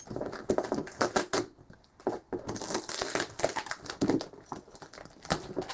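A cardboard package being pulled and torn open by hand: ripping packing tape and cardboard flaps, with crinkling plastic wrap, in an irregular string of rustles and rips, one louder rip near the end.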